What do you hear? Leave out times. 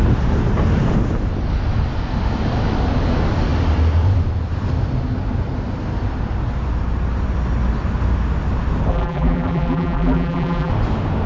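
Car driving on city streets: a steady low rumble of engine and tyre noise with surrounding traffic.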